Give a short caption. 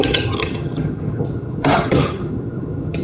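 Egg and eggshell taps and cracks against glass and metal mixing bowls: a few sharp clicks.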